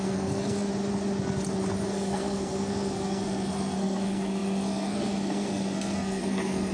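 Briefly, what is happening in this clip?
Doosan DX-series crawler excavator's diesel engine running under load with a steady drone that holds one pitch, while its single-shank ripper tooth breaks rock, giving scattered cracks and scrapes of stone.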